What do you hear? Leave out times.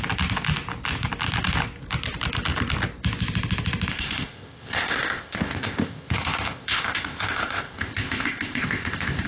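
Custom Ikki Aurora R2 mechanical keyboard with lubed JWICK Black linear switches on a polycarbonate plate, gasket-mounted, with doubleshot ABS keycaps, being typed on: bursts of quick keystrokes separated by short pauses.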